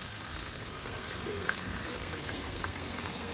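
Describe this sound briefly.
Two porgy fish frying in a skillet of hot oil: a steady sizzle with scattered small pops.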